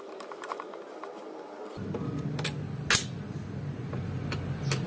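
Screwdriver working small screws out of a stand mixer's metal gear plate: scattered small metal clicks and scrapes, with one sharp, louder click about three seconds in.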